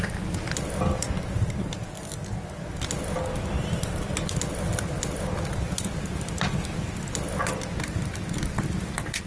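Wood fire crackling inside a steel washing-machine-drum fire pit: sparse, irregular pops and snaps, the sharpest about six and a half seconds in, over a faint low rumble.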